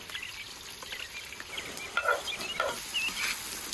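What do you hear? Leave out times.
Cleaver chopping vegetables on a wooden cutting board.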